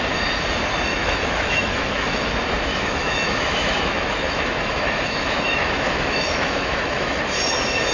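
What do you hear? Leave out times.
Electric multiple unit running slowly over the points into the platform: a steady rumble of wheels on rail with thin, intermittent wheel squeal.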